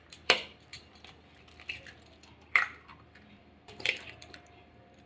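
Eggs being cracked on the rim of a bowl: several short, sharp taps of shell against the bowl, spread a second or so apart.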